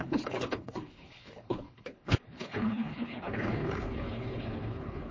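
Clicks and knocks of a John Deere tractor's cab door and someone climbing into the cab, with a sharp knock about two seconds in; then the tractor's diesel engine starts and settles into a steady idle.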